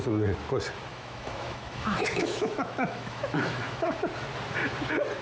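Repeated sharp strikes and kicks landing on a karate student's body as he holds Sanchin kata under testing, with his short grunts and forced breaths between the blows.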